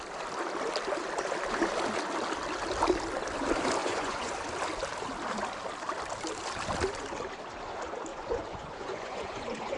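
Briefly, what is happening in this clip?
Fast, shallow river current rushing steadily past close by.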